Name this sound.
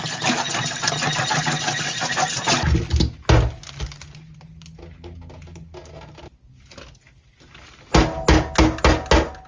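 kitchen sink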